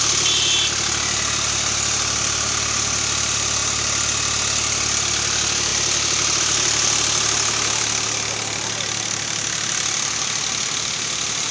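Swaraj 735 FE tractor's three-cylinder diesel engine running steadily under load while it drives a rice huller, with the huller's dense machine noise mixed in.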